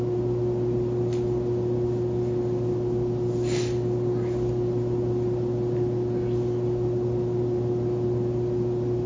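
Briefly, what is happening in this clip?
Steady machine hum in a small room, holding one constant pitch throughout.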